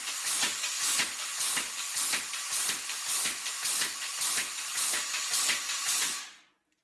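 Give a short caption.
Kinyon-style pneumatic blacksmith power hammer cycling.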